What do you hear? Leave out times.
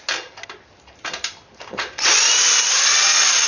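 Cordless drill-driver backing screws out of a laser printer's sheet-metal frame.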